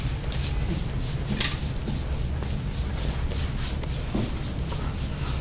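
A forearm sliding over oiled skin in a deep-tissue back massage, making soft rhythmic rubbing strokes about three times a second.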